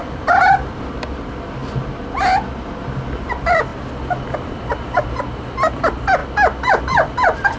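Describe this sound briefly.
Miniature dachshund puppy whimpering.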